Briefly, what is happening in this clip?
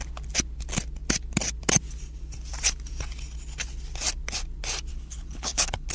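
Sandpaper rubbed back and forth along the edges of thin plywood 3D-puzzle pieces in quick scratchy strokes. The strokes come in bursts with short pauses between them. The sanding smooths off the sharp, rough edges left from punching the pieces out of the sheet.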